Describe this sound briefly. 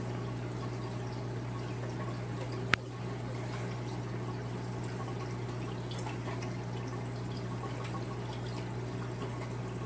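Aquarium filter running: water steadily trickling and dripping back into the tank over a constant low motor hum.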